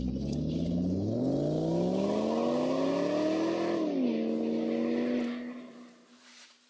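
An engine revving: a low rumble at idle, then the pitch climbs for about two and a half seconds, drops back and holds steady before fading out near the end.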